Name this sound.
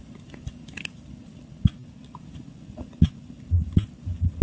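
squeeze bottle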